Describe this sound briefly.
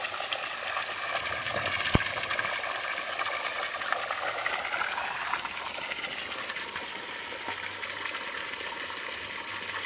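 Water from a homemade backyard water feature falling steadily from a spout and splashing into a small pond basin, its tone shifting slowly now and then.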